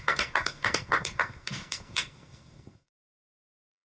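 A few people clapping their hands, the claps thinning out and fading over about two seconds, then the sound cuts off to silence.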